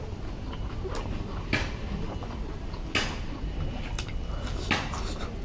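Close-up eating sounds: a man chewing a mouthful of rice and curry with his mouth open, with about five sharp mouth clicks spread through.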